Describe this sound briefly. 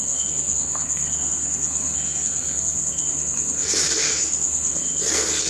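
Eating a bowl of instant noodles with vegetables, using plastic chopsticks: scattered clicks and chewing.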